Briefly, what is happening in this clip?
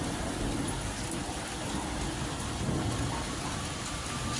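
Steady rain falling on a wet paved street.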